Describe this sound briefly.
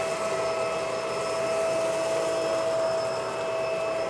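Bissell MultiClean Allergen Lift-Off Pet upright vacuum (model 2998) running on carpet with its brush roller on: a steady motor whine over the even rush of suction.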